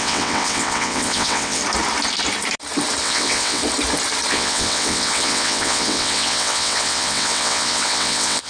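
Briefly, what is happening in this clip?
Taro root (arbi) pieces par-frying in hot oil in a wok.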